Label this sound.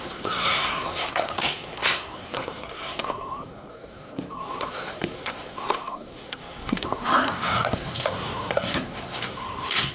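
patient monitor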